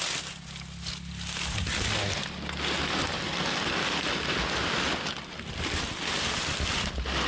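Dry banana leaves and dried cane stalks crackling and rustling as they are pulled aside by hand, in uneven surges.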